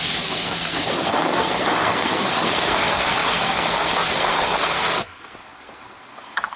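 Inflatable boat under way at speed: a steady outboard motor note under loud rushing water and spray along the hull, with wind on the microphone. It cuts off abruptly about five seconds in, leaving a quiet background with a few faint clicks.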